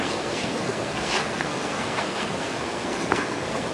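A few faint, soft rustles of a makeup sponge rubbed over the skin of the face in circular strokes, over steady room hiss.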